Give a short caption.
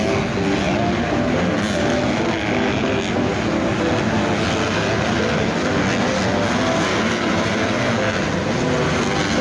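Several supercross dirt bikes' engines revving hard together, their overlapping pitches rising and falling as the riders work the throttle.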